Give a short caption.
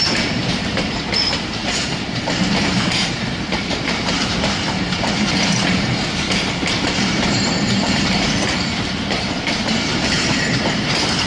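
Passenger coaches of the Millat Express rolling past close by, their wheels clicking rhythmically over rail joints above a steady rumble.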